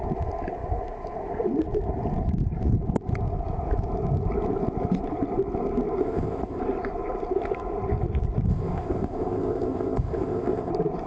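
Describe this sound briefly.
Underwater sound picked up by a camera submerged on a reef: a steady drone in several fixed pitches over a low watery rumble, broken by a few brief dropouts and clicks.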